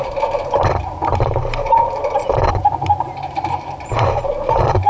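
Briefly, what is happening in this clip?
Electric-powered Allis-Chalmers Model G tractor running with a basket weeder: a steady whine over a low rumble, with frequent irregular clatter and knocks from the implement working the rows.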